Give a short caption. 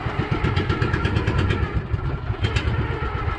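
Engine of a motorised outrigger fishing boat under way.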